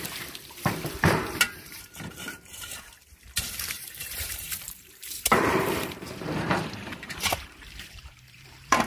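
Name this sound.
shovel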